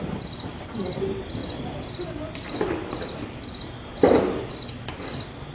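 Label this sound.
cricket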